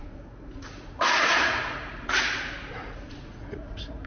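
Two sudden sharp impacts about a second apart, the first much louder, each trailing off briefly in the bare room.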